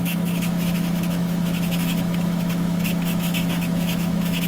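Charcoal stick scratching lightly on paper in short, repeated strokes as small tree shapes and branches are drawn. It is faint, over a steady low hum.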